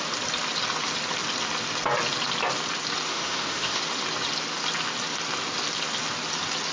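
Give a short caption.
Meatballs frying in oil in a cast-iron skillet: a steady sizzle. A few sharp clicks break it.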